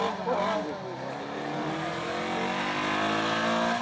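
Race car engine working through a cone slalom. The revs rise and fall quickly in the first second. From about a second in, the pitch climbs steadily under full throttle.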